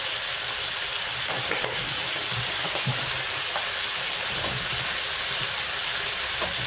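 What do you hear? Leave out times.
Pork chops sizzling in a hot nonstick frying pan with onion and garlic. A wooden spatula scrapes and knocks against the pan at irregular intervals as the chops are stirred and turned.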